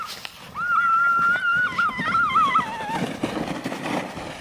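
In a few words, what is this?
child's voice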